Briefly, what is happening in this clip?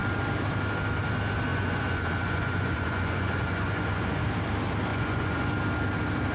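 Steady, loud drone of powerhouse machinery, with a deep hum and several constant tones over an even noise, unchanging throughout.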